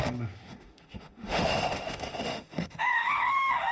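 A rooster crowing: one long call beginning about three seconds in, wavering at first and then held on a steady note, after some rustling and knocks.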